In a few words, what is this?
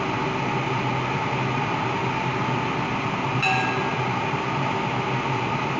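ladle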